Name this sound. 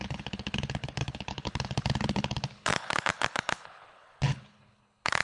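firework cake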